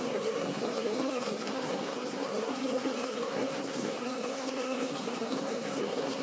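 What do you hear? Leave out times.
Water gushing steadily from a hose into a homemade water turbine model, starting suddenly, with a steady hum underneath.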